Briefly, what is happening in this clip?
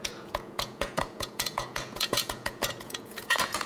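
Metal food can knocked and shaken against a paper bowl to get the canned macaroni and cheese out: a quick, irregular run of clicks and knocks.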